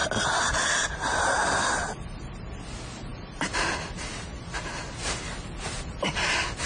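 A young man panting heavily and gasping for air, out of breath from exhaustion. Two long, loud breaths come first, then after a short pause a run of quicker, shorter breaths.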